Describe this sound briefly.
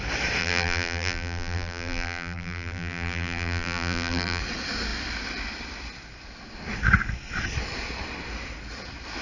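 A snowboard sliding and carving over snow, a steady hiss and scrape mixed with wind buffeting the microphone.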